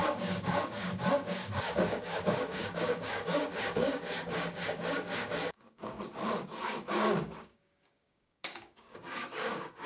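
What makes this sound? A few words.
hand saw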